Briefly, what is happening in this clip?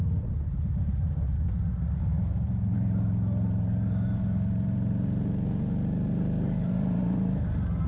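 Motorcycle engine running at road speed, a steady low drone.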